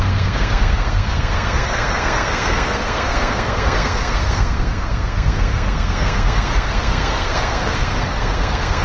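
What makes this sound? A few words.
ocean waves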